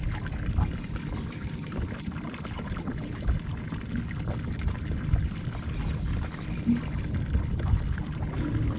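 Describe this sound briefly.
Water lapping and trickling against a fishing boat's hull over a low, uneven rumble.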